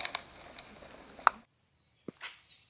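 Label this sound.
insects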